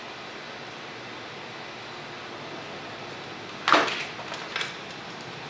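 Objects handled on a repair workbench: one sharp knock about four seconds in and a lighter click just under a second later, over a steady low hiss.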